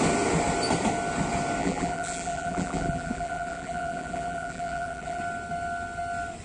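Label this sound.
railroad crossing bell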